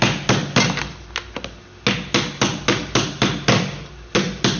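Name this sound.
crab claw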